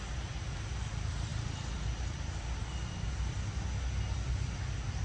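Steady low outdoor rumble with a faint hiss and no distinct events.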